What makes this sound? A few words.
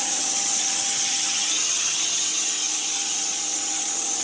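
spray gun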